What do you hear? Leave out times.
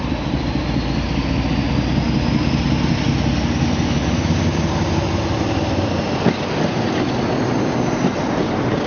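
Diesel locomotive approaching and passing with its train, its engine growing steadily louder.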